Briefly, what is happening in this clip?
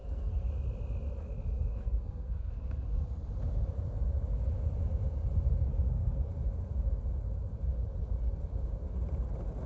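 Wheels rolling on asphalt, with wind buffeting the microphone, while moving along a road.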